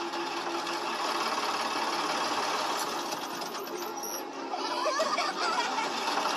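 A truck's engine running with a rapid, even rattle, heard from a film soundtrack played back through speakers. A faint voice comes in about four and a half seconds in.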